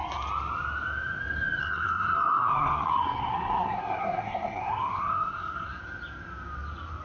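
Emergency siren wailing, its pitch rising and falling slowly twice, growing fainter in the last few seconds.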